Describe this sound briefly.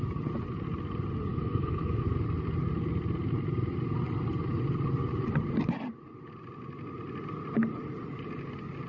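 Steady low background rumble with a faint even hum above it, broken by a few short knocks.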